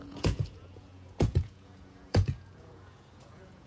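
Three sharp thumps about a second apart, the second followed closely by a lighter one.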